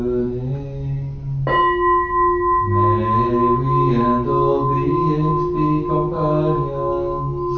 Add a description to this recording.
Part two of the formal tea meditation. After a short period of sitting meditation, Brother Phap Xa leads an incense offering, touching the earth (prostrations) and is joined in the refrains by participants. The participants bow to each other as a mark of gratitude repeating inwardly the line: A lotus to you, Buddha to be. Brother Phap Lich then prepares the tea and participants pass the cups around the group, bowing before receiving the tea. (Sennheiser 8020s either side of a Jecklin Disk on SD MixPre6)